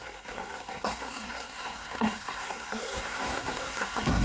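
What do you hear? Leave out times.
Glass electric kettle heating a small amount of water and starting to rumble: a faint hiss with scattered ticks and crackles as bubbles begin to form, a sign the repaired kettle heats again.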